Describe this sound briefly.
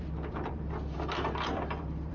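Metal clinks and knocks of a threaded drive-shaft support tool being fitted and turned under a heavy truck to hold the dropped drive shaft. There are a few light knocks.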